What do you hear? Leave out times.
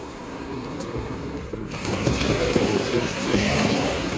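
Small waves breaking and washing up a sandy beach, swelling and fading in several surges, with wind noise on the microphone.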